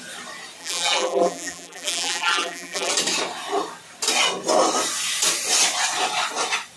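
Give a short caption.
A utensil stirring and scraping chicken around a kadhai.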